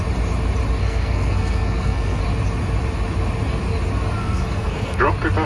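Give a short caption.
Airbus A220 cabin noise with the aircraft on the ground: a steady low rumble with a constant hum.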